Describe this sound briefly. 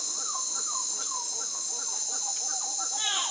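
Night chorus of insects and other calling animals: a steady high insect drone with pulsing trills above it, and many quick falling chirps underneath.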